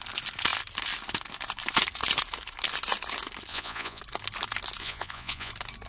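Plastic biscuit wrapper crinkling and crackling in the hands as the open packet is worked and the stack of biscuits is pulled out, busiest in the first few seconds and thinning toward the end.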